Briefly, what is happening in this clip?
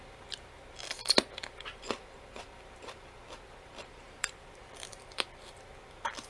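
Close-up crunching and chewing of raw mini sweet pepper: irregular crisp crunches.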